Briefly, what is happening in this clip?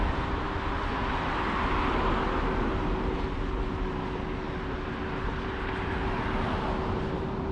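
Scooter riding along with a steady motor whine and wind rumbling on the microphone.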